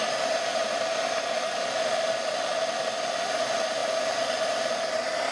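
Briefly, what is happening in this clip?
Hand-held propane torch burning steadily: an even rushing hiss with a constant hum in it, as its flame heats an aluminum joint for brazing.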